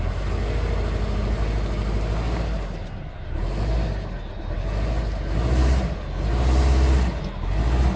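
Off-road vehicle driving slowly along a muddy dirt track, its engine and mud-caked tyres making a steady low rumble that swells louder several times, most strongly in the second half.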